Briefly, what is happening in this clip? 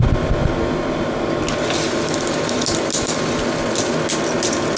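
Small clicks and taps of hands working the film path and controls of a Silma 250S Super 8 projector while threading the film.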